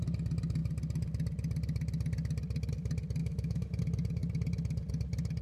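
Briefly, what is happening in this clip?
Harley-Davidson Street Glide V-twin idling steadily with a pulsing beat through Bassani Boom Cans exhaust, loud.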